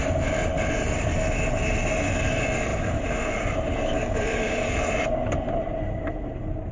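Benchtop scroll saw running and cutting thin plywood, a steady noise of the reciprocating blade. About five seconds in, the higher cutting noise stops as the blade comes out of the wood, and the saw keeps running.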